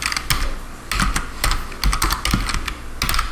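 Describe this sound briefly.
Typing on a computer keyboard: irregular runs of quick key clicks with short gaps between them.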